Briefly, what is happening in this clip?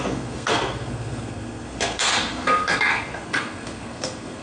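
Scattered clicks and knocks of metal parts being handled on a hydraulic tube bender.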